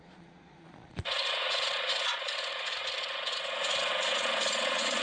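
A steady mechanical clatter, like a ratchet or gear train running, starts suddenly about a second in after a near-quiet opening.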